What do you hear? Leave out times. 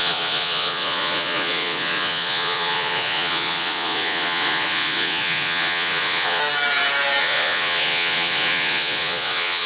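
Angle grinder with a thin metal-cutting disc cutting through the van's steel wall panel, its motor whining steadily under load.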